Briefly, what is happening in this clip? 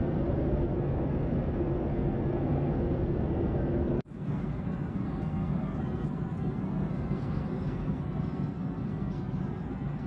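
Steady drone of engine and airflow noise inside a jet airliner's cabin in cruise flight.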